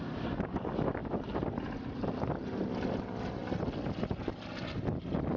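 Aircraft engine droning steadily as a plane flies past overhead, with wind buffeting the microphone.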